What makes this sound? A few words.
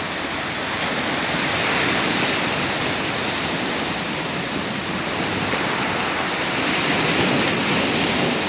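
waves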